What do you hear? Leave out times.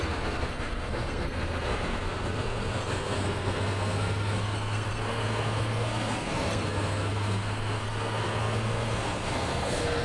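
Heavy truck engine running steadily.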